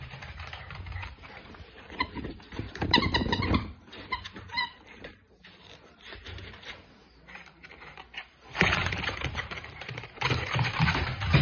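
Rubber eggplant dog toy squeaking as a miniature dachshund bites it: a handful of short high squeaks about three to four seconds in. Later comes a stretch of scuffling and rustling as the dog tussles with the toy.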